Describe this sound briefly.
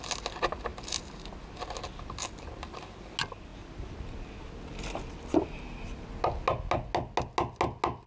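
A hand chisel chipping and scraping at old polyester fibreglass patching on a boat hull.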